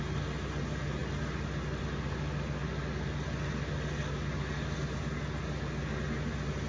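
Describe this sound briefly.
Truck-mounted borewell drilling rig running steadily, its engine and air compressor making a heavy, constant drone while drilling.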